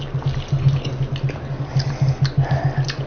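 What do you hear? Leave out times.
Close-miked eating of mutton curry and rice by hand: wet chewing and lip-smacking in a steady rhythm, with many small sticky clicks.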